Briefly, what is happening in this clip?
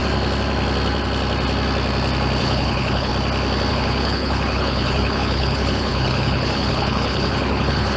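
Oliver farm tractor's engine running steadily while driving.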